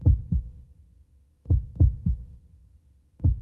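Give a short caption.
Deep, heartbeat-like thumps in four groups.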